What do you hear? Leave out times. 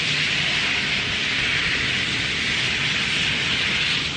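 Garden hose spray nozzle misting water over leafy plants.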